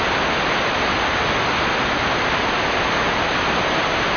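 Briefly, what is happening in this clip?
Loud, steady static hiss that cuts in abruptly and runs on unchanged, with no speech or other sound over it.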